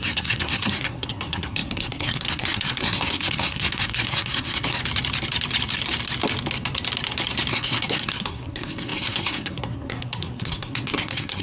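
Small wire whisk stirring soap batter in a plastic measuring jug: a fast, steady clicking and scraping of the wires against the jug's sides, working dry mica powder into the batter.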